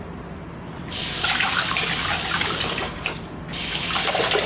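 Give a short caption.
Water from an automatic sensor faucet splashing over hands into a sink basin.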